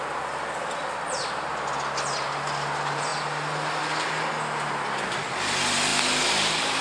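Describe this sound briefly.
De Havilland Canada Dash 8-300 turboprop airliner climbing overhead. Its twin propellers and engines make a steady drone.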